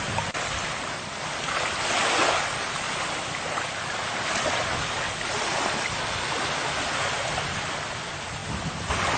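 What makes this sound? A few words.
sea waves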